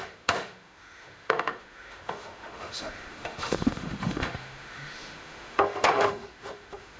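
Panel-beating hammer tapping on a dented car body panel, sharp metal strikes about two a second at first, knocking the high spots down to straighten the stretched sheet metal before filler. Quieter scraping and handling follow, then a short cluster of louder knocks about six seconds in.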